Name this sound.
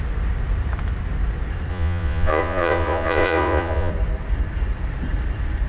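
train horn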